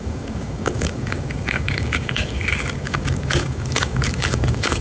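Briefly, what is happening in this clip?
Hands handling a plastic popsicle-shaped container and soft clay.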